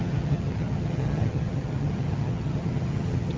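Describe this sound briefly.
Stationary SEPTA Regional Rail electric train at the platform, its onboard equipment giving a steady low hum under an even rushing noise.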